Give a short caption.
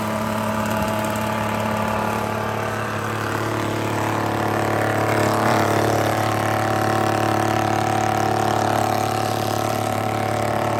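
Old spindle moulder (wood shaper) running steadily, its electric motor humming and the cutter head spinning.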